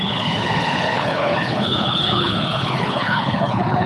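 Busy street ambience: crowd chatter and passing motorbikes, with a high-pitched call or whistle about two seconds in.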